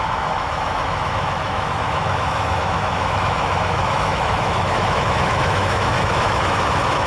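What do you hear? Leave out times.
Tractor with a front-mounted snow plow approaching, its engine and the blade pushing snow growing steadily louder as it comes close.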